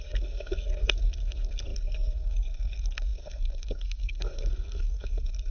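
Underwater water ambience: a steady low rumble with scattered bubbling clicks and pops.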